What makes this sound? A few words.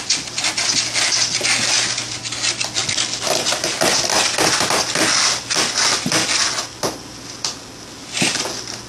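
kitten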